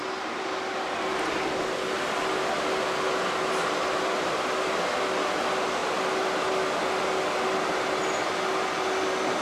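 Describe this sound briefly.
Electric train moving slowly at a station platform.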